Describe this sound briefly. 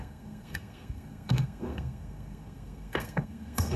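Kitchen handling noises.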